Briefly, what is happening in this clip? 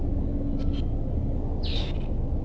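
Pencil lead of a drawing compass scratching on paper in a series of short strokes as an arc is scribed.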